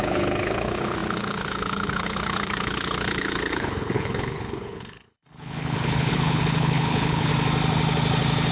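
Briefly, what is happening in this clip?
Riding lawn tractor's small engine running under load off-road, its pitch and level shifting with the throttle.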